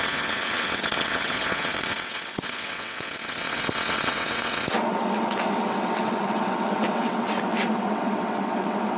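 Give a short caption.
MIG welder arc crackling as a bead is run around a steel hydraulic fitting welded into a cylinder port.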